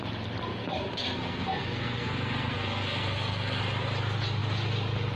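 Pan of small-fish curry cooking on a stove: a steady low hum and hiss, with a few light clicks in the first second.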